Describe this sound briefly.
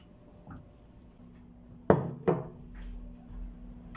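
Metal clinks of a stainless steel pot.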